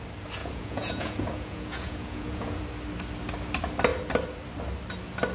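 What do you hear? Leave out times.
Heavy cleaver chopping the husk off a fresh green coconut on a wooden chopping block: a long run of sharp, irregular chops.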